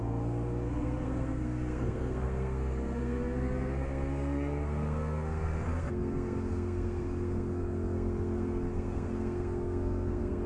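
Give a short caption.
Ducati Monster 821's L-twin engine pulling while riding.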